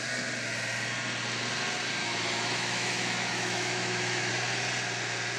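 Caterpillar 140G motor grader's diesel engine running steadily under load while its blade drags and spreads crushed-stone sub-base, with a continuous rushing scrape of gravel over the engine's low drone.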